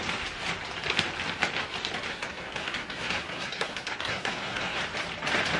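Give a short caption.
Loose coconut-fibre substrate pouring from a plastic bag into a glass tank: a steady rustling hiss with the bag crinkling.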